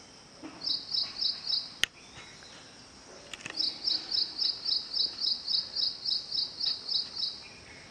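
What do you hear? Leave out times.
Ashy prinia singing.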